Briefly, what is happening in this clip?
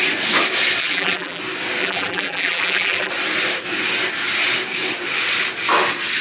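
Pen scratching across paper in a run of short strokes, writing.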